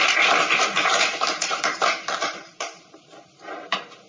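Audience applauding: dense clapping that thins out after about two and a half seconds, leaving a few last single claps near the end.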